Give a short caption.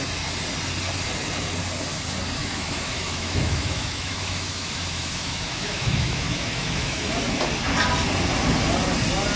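Steady hissing noise at a ship-breaking yard, with a low hum that comes and goes and a few faint knocks.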